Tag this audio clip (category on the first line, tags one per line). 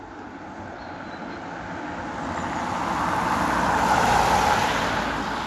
Soundscapes > Urban
field-recording
Car
Drive-by